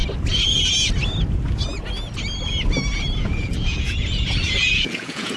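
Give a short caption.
A flock of seabirds calling over the water: many short, high cries, overlapping and repeated.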